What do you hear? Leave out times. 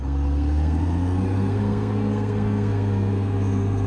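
Caterpillar D6R XL bulldozer's diesel engine working.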